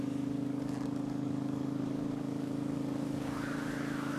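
Triumph Speedmaster's parallel-twin engine running steadily at a constant cruising speed, with a wash of wind and road noise.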